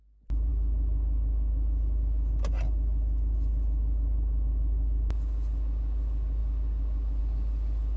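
Steady low rumble inside a car's cabin, starting suddenly about half a second in. A brief rustle comes a couple of seconds later, and a sharp click near the middle.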